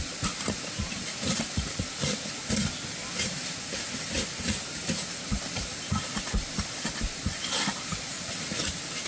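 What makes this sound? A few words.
knocking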